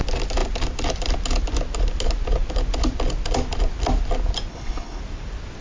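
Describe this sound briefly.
Irregular small clicks and light clatter of hand tools and parts being handled during motorcycle wiring work.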